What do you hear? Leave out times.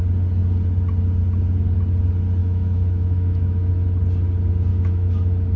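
Steady low mechanical drone of machinery running nearby, unchanging throughout, with a couple of faint light clicks.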